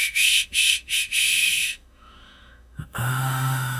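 A quick run of short, hissy noises close to the microphone for about two seconds, then a near-quiet pause and a drawn-out spoken "uh" near the end.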